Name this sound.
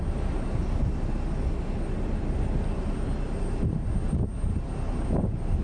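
jet engine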